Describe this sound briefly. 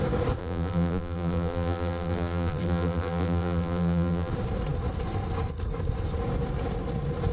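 Steady rumble of a moving vehicle's engine and tyres, with a faint steady hum and scattered light ticks.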